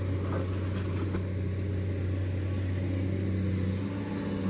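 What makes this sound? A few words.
excavator engine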